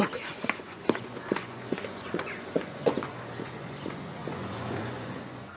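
Footsteps on hard ground, about two or three steps a second, with a couple of faint bird chirps. A low steady hum comes in about halfway through.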